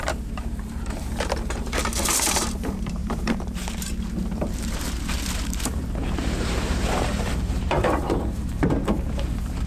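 Rustling and light clunks of bags and hunting gear being handled at a pickup truck's tailgate, with a louder rustle about two seconds in, over a steady low hum.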